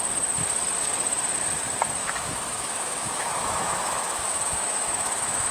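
Insects trilling: a steady, high-pitched, finely pulsing drone, with an irregular low rumble underneath.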